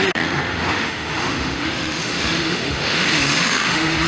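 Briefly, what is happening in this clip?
Several MX1 motocross bikes racing close together, their engines revving hard and dropping off again and again as the riders accelerate, jump and shift.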